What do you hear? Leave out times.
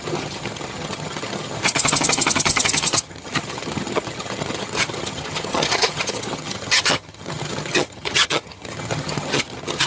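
Cordless impact driver driving screws into a plywood speaker box: many short bursts of rapid hammering.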